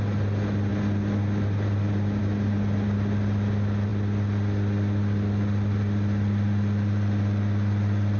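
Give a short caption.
Cabin sound of a DHC8-Q400 turboprop at takeoff power, through the takeoff roll and into the climb: a steady low propeller drone.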